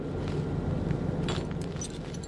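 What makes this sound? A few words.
truck engine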